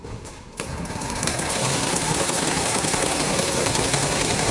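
Multi-needle computerized embroidery machine starting up about a second in and stitching at speed: a loud, rapid, steady mechanical chatter. The machine is running with a presser foot that sometimes fails to drop, which the owner puts down to its broken packing.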